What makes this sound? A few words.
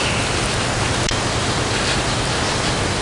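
fabric rustle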